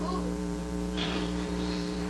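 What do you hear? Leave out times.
Steady electrical mains hum on the recording, a set of constant buzzing tones.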